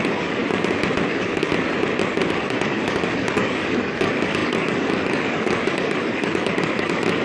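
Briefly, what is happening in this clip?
Fireworks display: aerial shells bursting in glittering stars while ground fountains spray, making a dense, unbroken run of pops and crackles at a steady loudness.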